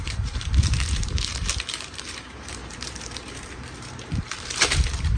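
Snack wrapper crinkling and crackling as fingers pick at it and open it, with a few dull low thumps from handling.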